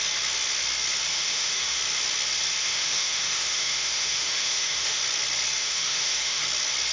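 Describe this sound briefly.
Motor-driven 3D-printed circular knitting machine running steadily, a continuous mechanical whir with a low hum.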